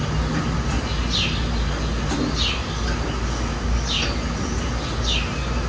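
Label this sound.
bird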